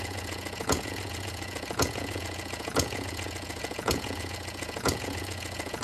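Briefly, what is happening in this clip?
Scale-model Coles hit-and-miss engine running.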